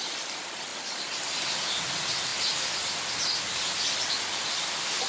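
Steady rain falling, with birds chirping faintly and intermittently through it.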